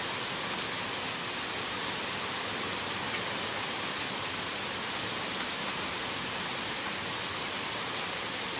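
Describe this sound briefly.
Heavy rain falling steadily in a forest thunderstorm.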